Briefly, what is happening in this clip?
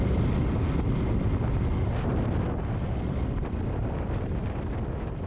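Wind rushing over the microphone of a motorcycle-mounted action camera at motorway speed, a dense hiss with no clear tones.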